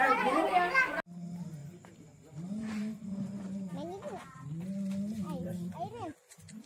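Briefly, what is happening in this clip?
Loud overlapping chatter and laughter of children and adults.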